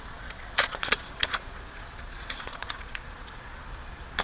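Several sharp clicks and light clinks at irregular intervals: a cluster about a second in, a few more around two and a half seconds, and one near the end, over a steady low hum.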